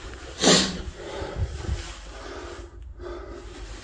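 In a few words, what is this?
breathing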